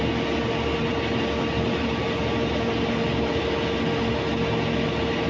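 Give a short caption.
A stationary passenger train idling at a station platform: a steady engine hum with a constant whine that does not change.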